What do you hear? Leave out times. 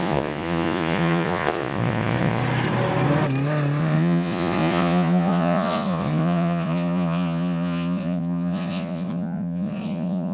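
Rally car engines revving hard under acceleration, the pitch climbing and dropping back again and again as the cars shift through the gears.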